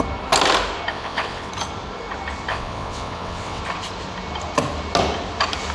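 Sharp metallic knocks and clinks of tools and steel parts during gear assembly. There is a loud strike about half a second in and a cluster of strikes in the second half, with lighter clicks between and a low steady hum underneath.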